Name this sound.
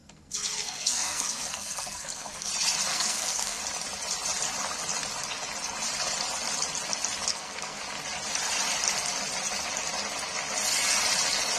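deep frying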